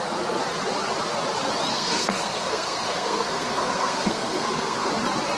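Male wood duck giving a thin, squeaky whistle that rises steeply in pitch, about two seconds in, over a steady hiss. Two sharp clicks, the loudest sounds here, come just after the whistle and again near the end.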